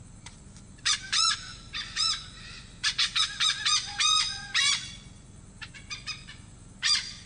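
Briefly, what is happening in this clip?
Malabar pied hornbill calling.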